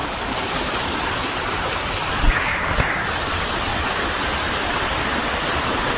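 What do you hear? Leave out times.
Steady rushing of a rocky mountain stream cascading between boulders.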